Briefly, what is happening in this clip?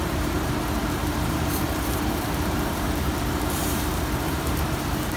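Steady hiss and rumble of a commercial gas grill burning charcoal under yakitori skewers, with a faint steady hum and a few soft crackles.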